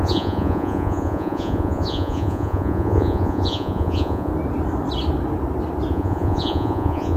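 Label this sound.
bird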